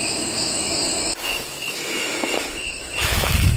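Crickets chirping in a steady, even pulse. A short low rumble comes about three seconds in.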